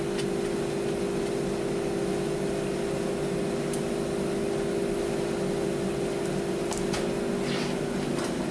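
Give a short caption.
A steady machine hum, with scattered light metallic clinks and taps of hand tools working on the front steering linkage.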